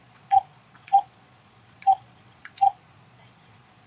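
Keys pressed one at a time on a handheld phone's keypad: five short beeps, all at the same pitch and each with a small button click, coming unevenly over about three seconds.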